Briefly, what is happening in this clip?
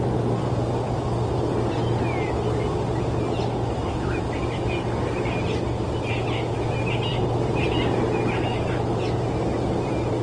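Bush ambience: many short chirps from small birds over a steady haze of background noise.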